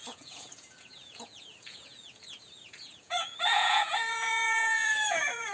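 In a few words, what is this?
rooster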